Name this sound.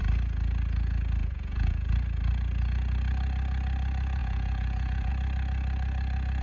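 car engine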